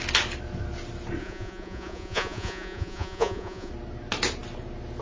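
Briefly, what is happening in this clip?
Handling sounds close to the microphone: several separate clicks and knocks as a plastic water bottle is picked up and raised for a drink, over a steady low hum.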